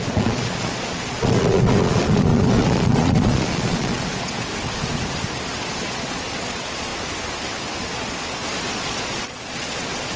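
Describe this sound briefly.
Heavy rain falling in a steady hiss.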